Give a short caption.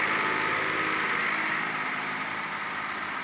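Swaraj 855 tractor's three-cylinder diesel engine running steadily under load as it pulls a loaded trolley.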